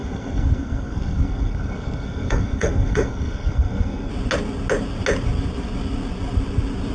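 Sharp taps or knocks on a fiberglassed plywood backing block as it is worked into place, in two quick sets of three, about a second and a half apart.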